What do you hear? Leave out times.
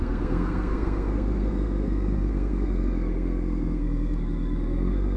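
Kawasaki Z900's inline-four engine running steadily as the bike rolls slowly in traffic, heard from the rider's helmet.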